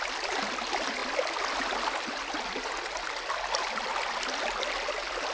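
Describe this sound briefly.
Shallow stream flowing: a steady, even rush of running water, with a couple of brief sharp ticks.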